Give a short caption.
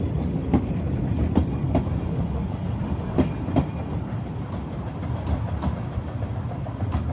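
Talyllyn Railway narrow-gauge carriages rolling past, wheels clicking and clattering over the rail joints with a steady rumble. The sound slowly fades as the train draws away.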